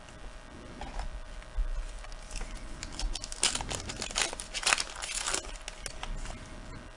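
Baseball trading cards being handled and flipped through by hand: a run of quick, scratchy rustles of card stock and wrapper, busiest from about two and a half to five and a half seconds in.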